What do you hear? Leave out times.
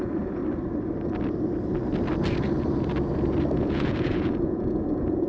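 Traffic and riding noise heard from a bicycle while cycling on a busy road.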